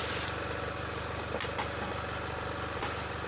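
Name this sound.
airbrush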